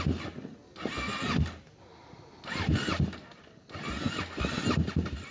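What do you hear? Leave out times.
ATV engine firing in five short bursts with pauses between, each burst rough and uneven with irregular popping, as the quad sits on a steep dirt hill climb.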